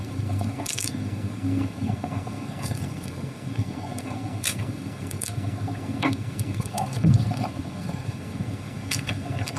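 Ripe pineapple being pulled apart by hand: scattered sharp snaps and crackles as the fruitlet segments break away from the core and from each other, with one louder snap about halfway through.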